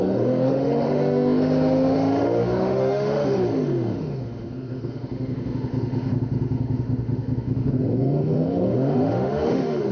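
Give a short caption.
Honda VTR1000's 90-degree V-twin running through a Lextek OP1 aftermarket silencer. It idles with a couple of quick throttle blips.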